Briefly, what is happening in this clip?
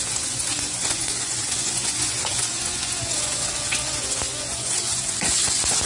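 Julienned ginger and browned garlic sizzling in hot oil in a nonstick pan, with a spatula scraping and tapping against the pan as it is stirred.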